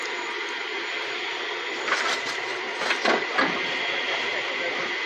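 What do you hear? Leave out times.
Steady mechanical din of distant factory machinery: a continuous hiss with faint whining tones.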